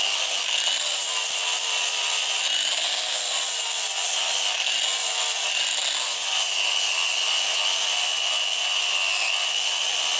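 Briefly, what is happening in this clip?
A few knocks and clicks.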